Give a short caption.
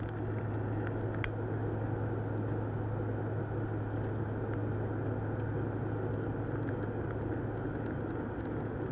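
Steady in-flight cabin noise of a Bombardier CRJ700, with its rear-mounted General Electric CF34 turbofans droning over a low constant hum and rushing air.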